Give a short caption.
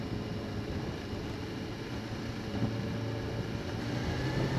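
Motorcycle engine running at road speed, its pitch rising and falling with throttle and gear changes, over heavy wind rush on the microphone.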